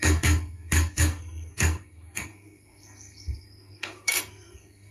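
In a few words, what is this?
whisk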